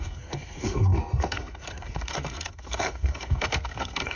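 Hands moving hard plastic parts among wiring: scattered clicks, light knocks and scrapes, with a few dull thumps.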